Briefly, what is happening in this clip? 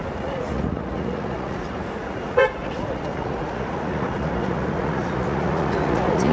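Road traffic: car engines running and passing, with a car horn sounding.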